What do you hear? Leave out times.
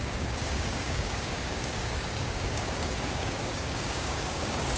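Heavy rain falling steadily in a downpour, a dense hiss of drops on the ground, foliage and the driveway.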